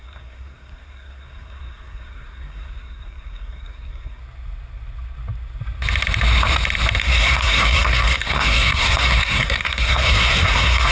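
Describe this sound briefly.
Wind rushing over a GoPro camera mounted on a kayak on a moving car's roof, with road rumble beneath.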